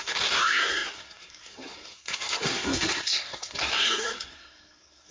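Trapped 216 lb feral boar hog squealing and grunting in three loud bursts inside a steel corral trap.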